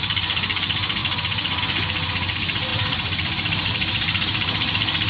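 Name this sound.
harvester engine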